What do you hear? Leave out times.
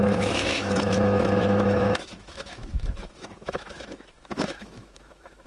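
Pillar drill motor running steadily while a Forstner bit bores into plywood, with the scrape of the cutting.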